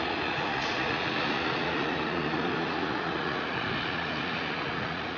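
Engines of a Boeing 737-800 at takeoff thrust as the jet climbs away: a steady jet engine noise, its two CFM56-7B turbofans, that tails off slightly near the end.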